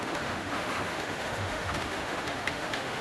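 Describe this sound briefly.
Steady rain falling over a street and apartment blocks, an even hiss with scattered close drips and ticks.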